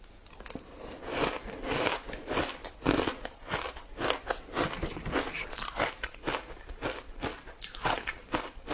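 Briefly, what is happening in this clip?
A person chewing mouthfuls of shaved ice, with a continuous run of crisp crunches as the ice is bitten and ground between the teeth.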